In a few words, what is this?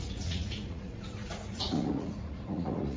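water splashing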